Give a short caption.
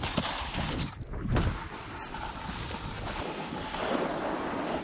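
Wind rushing over the camera microphone while snowboarding downhill, mixed with the hiss of the board sliding on packed snow.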